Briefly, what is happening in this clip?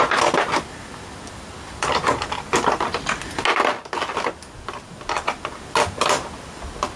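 Clear plastic blister tray of a fingerboard pack clicking and crinkling under fingers as small parts are picked out of it: irregular taps and short crackles.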